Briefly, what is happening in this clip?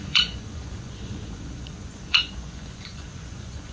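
Java sparrow.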